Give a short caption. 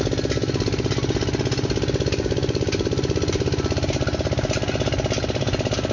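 Small single-cylinder engine driving a grain thresher, running steadily with a rapid even beat.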